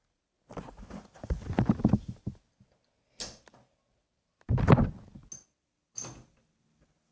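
Interior door handled at its brass knob: rustling and knocking, a sharp latch click, then a heavy door thunk, the loudest sound, with a smaller knock after it.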